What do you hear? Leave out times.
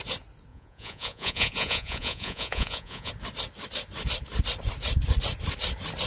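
Saw cutting through wood in steady back-and-forth strokes, stopping for a few short pauses.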